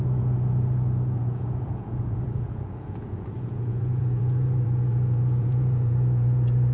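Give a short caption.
Car driving steadily at road speed: a constant low drone of engine and road noise, dipping briefly a few times.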